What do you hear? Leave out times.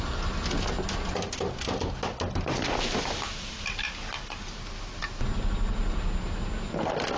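Full aluminium soda cans crunching and bursting under a car tyre: a run of sharp cracks and crackles in several bouts.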